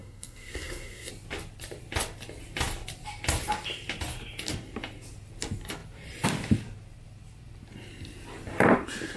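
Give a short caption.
Scattered small clicks, scrapes and rattles of a hand screwdriver turning screws through a floor fan's wire guard into its plastic centre plate, the wire mesh rattling as it is handled.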